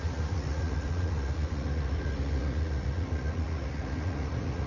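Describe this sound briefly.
Amtrak diesel locomotive running steadily close by.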